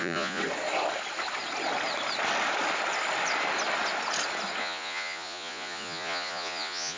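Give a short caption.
Water sloshing and splashing as two African elephant bulls wrestle in a waterhole.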